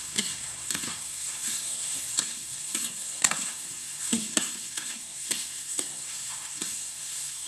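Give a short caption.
Fried rice sizzling in a metal wok as a metal spatula stirs and tosses it, with a steady frying hiss and irregular scrapes and knocks of the spatula against the pan.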